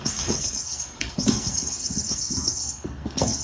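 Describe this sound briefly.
Kittens playing on a hard floor: paw scuffles and soft knocks of toys and beds.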